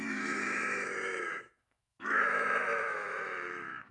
Sound effects > Human sounds and actions
Loud Zombie
Decided to do some more zombie sounds! Just remember to give me a credit and all is good.
horror, monster, zombie, undead